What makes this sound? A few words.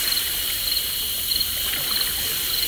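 cricket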